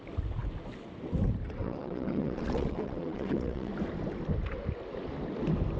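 Kayak paddle strokes splashing in river water around a plastic sit-on-top kayak, in irregular strokes, with wind buffeting the microphone.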